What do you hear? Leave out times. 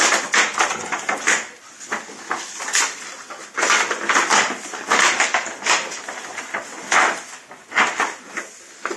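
Thin white plastic reflector sheet of an LCD TV's backlight being handled and flexed by hand: irregular crackling and rustling in clusters.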